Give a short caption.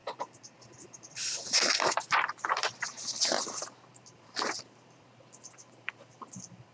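Scattered faint computer mouse clicks.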